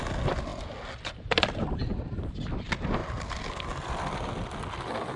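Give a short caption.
Skateboard wheels rolling over a concrete bowl with a steady rumble.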